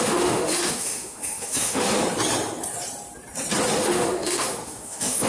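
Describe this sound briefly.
Mechanical punch presses stamping butt hinge parts.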